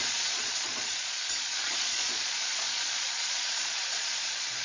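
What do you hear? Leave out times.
Chopped kolai shaak greens sizzling in hot oil in a metal kadai.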